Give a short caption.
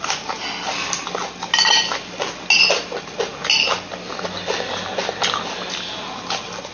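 A metal fork clinking and scraping against a bowl of leafy salad, in scattered sharp clinks, a few of them ringing briefly.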